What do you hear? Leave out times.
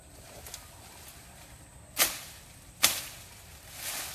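Machete chopping into brush and woody stems.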